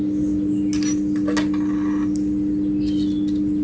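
A few faint clicks of small steel parts, a button-head screw, washer and ball bearing, being handled and fitted together by hand, over a steady low hum.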